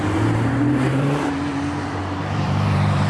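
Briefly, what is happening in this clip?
A string of Porsche sports cars driving past one after another, engine and tyre noise swelling and fading as each goes by. Later an engine pulls away with its note climbing in steps through the gears.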